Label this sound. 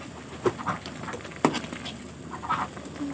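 duck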